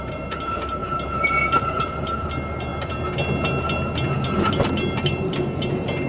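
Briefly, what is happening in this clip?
Open-car excursion train running along its track.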